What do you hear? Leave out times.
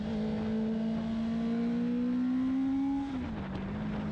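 Inline-four sport motorcycle engine under way, with a steady rush of wind noise.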